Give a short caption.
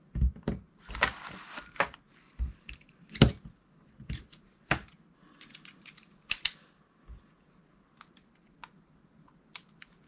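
Clicks, taps and knocks of small plastic and metal parts being handled and fitted while an RC car's centre differential is reassembled by hand.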